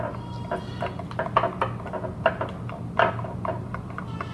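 A spoon stirring a thick, glittery glue slime mixture in a clear bowl, making irregular clicks and scrapes against the bowl's side.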